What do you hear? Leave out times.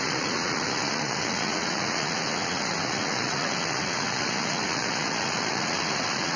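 Yamuna River in flood: a loud, steady rush of torrential, debris-laden water, with no let-up.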